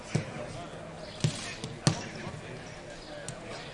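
Footballs being kicked on a grass pitch: three sharp thuds in the first half, roughly a second apart, with fainter knocks after them, over distant voices.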